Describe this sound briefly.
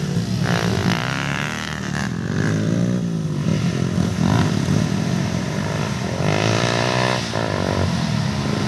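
Dirt bike engines running on a motocross track, revving up and easing off so the pitch rises and falls repeatedly.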